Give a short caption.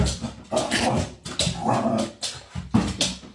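Small dog growling and whining in short repeated bouts, with sharp knocks in between.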